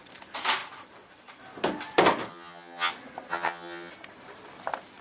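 Hands tossing sliced onion rings and chopped green chillies on a large metal tray: irregular rustles and clinks, with a few sharper knocks.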